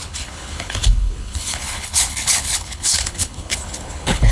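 Yu-Gi-Oh! trading cards handled and tapped together into a stack, a scatter of soft clicks and slaps. Near the end, the crinkle of a foil booster pack being pulled from its box.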